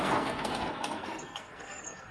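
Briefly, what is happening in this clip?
A bus overtaking close alongside the bicycle.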